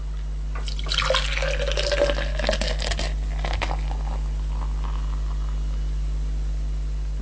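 Beer poured from a bottle into a tall glass: a splashing, glugging pour starting about half a second in and lasting about two and a half seconds, then the foaming head fizzing faintly. A light click near the start and another about three and a half seconds in.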